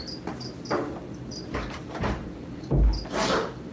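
Crickets chirping in short, repeated high chirps. About three seconds in, a low thump and a brief scrape as the lid of a snake enclosure is handled.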